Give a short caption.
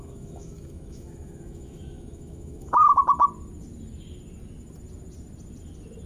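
Zebra dove (perkutut) cooing.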